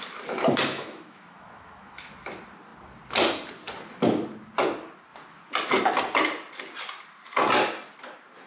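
Irregular knocks and clunks of parts and tools being shifted and worked on a motorcycle frame while a part is pried out, with short pauses between hits.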